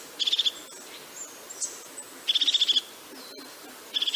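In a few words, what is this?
songbird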